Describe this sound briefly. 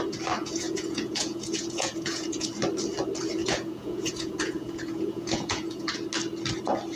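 Tarot cards being shuffled and drawn by hand: faint, scattered flicks and clicks of the cards over a steady low hum.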